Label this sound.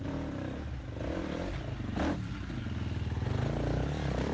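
dirt bike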